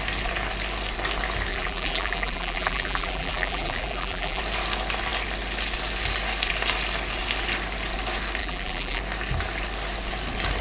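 Hot butter sizzling faintly in a wok pan, a steady hiss dotted with small crackles, as boiled ravioli are turned in it with a plastic spatula.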